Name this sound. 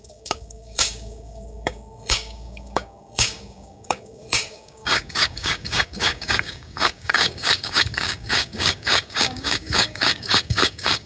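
coconut scraping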